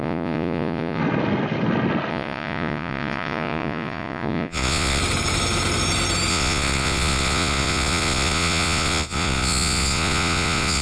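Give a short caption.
Light helicopter in flight heard from inside the cabin: a steady low drone from the engine and rotor.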